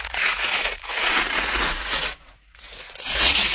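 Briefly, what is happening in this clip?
Strips of Velcro hook-and-loop fastener peeled apart one after another.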